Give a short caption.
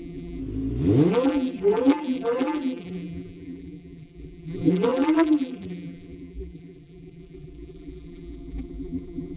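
Honda CBR400F's air-cooled inline-four through a Sansei Racing aftermarket exhaust, revved by hand while standing.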